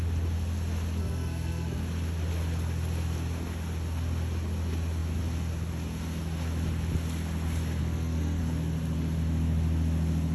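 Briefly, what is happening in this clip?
Sport-fishing boat's inboard diesel engines running at a steady cruising speed, a deep, even drone.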